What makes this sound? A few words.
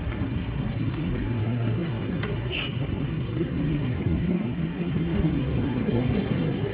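traffic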